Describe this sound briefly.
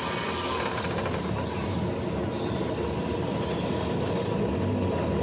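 A tool-post-mounted flap-disc grinder is grinding down the built-up weld on a pinion gear's teeth while the lathe runs, giving a steady motor hum.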